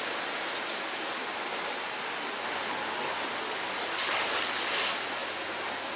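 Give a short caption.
Steady rush of flowing water.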